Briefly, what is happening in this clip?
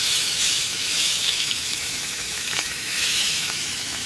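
Duck breast sizzling on a hot ridged grill pan.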